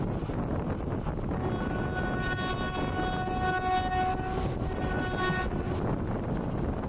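Express train running at speed, heard from on board: a steady rumble of wheels and air, with a train horn sounding one held chord for about four seconds, starting about two seconds in.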